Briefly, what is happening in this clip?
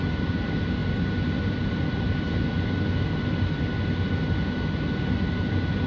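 Steady cabin noise inside a Boeing 737-700 on the ground.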